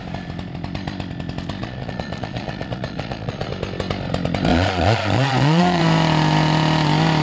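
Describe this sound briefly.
Husqvarna 181 SE two-stroke chainsaw cutting branches off a felled pine, revved up and down in quick repeated bursts.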